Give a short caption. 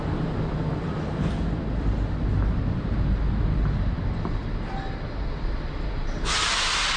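81-760/761 'Oka' metro train standing at a station with its doors open: a steady low hum and rumble from the train and station, with a few faint clicks.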